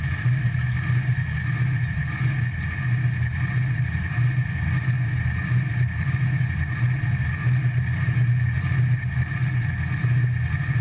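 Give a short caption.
Supercharged drag-racing engine of a Chevy LUV pickup running steadily and loudly as the truck cruises at low speed, heard from inside the cab.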